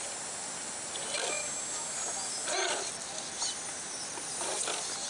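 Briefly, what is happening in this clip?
Radio-controlled rock crawler working its way over rock.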